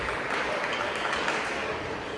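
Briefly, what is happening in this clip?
Table tennis balls clicking off tables and bats, irregular and overlapping from several matches at once, over a steady background murmur of voices.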